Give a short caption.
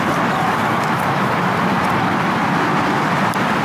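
Steady hum of road traffic in the open air, with a couple of faint ticks.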